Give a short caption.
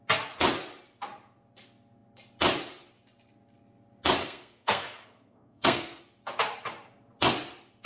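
A CO2-powered First Strike FSC .68-calibre pistol in a carbine conversion, fed by two 12-gram CO2 cartridges at its maximum velocity setting, fires a magazine of rounds in a string of sharp pops.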